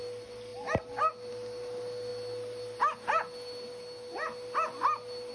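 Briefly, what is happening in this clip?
A small dog barking sharp, high yips in quick bursts of two to five, dozens in all, at an upright vacuum cleaner. The vacuum's motor runs steadily underneath with a constant hum and whine.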